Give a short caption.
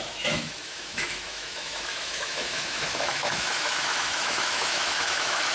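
Floured green-lipped mussels deep-frying in an electric deep fryer: a steady oil sizzle that grows slowly louder, the sound of the water in the fresh mussels mixing with the hot oil.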